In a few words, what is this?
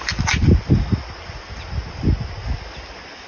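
drink can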